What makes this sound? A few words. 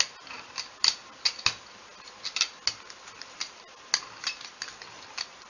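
brayer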